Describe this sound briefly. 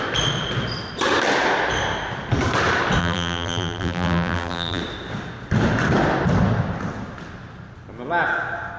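Squash rallies: the ball repeatedly struck by rackets and smacking off the walls and floor, each hit ringing in the court's echo.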